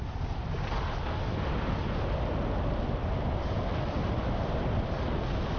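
Wind rushing over an action camera's microphone on a fast ski descent, a steady loud rumble mixed with the skis running over the snow.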